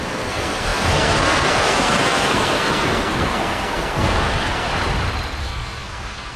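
Surf washing and breaking over a rocky shore ledge, a continuous rush that swells and ebbs, with wind buffeting the microphone in low gusts. It fades away near the end.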